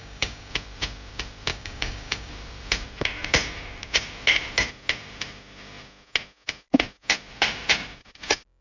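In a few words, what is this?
clicks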